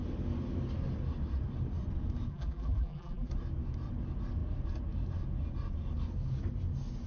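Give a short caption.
A car driving along a street, heard from inside the cabin: a steady low engine and road rumble.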